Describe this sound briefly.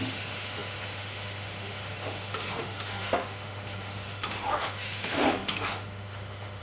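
A curry in a metal kadai sizzling loudly as hot water hits the hot oil and spice paste.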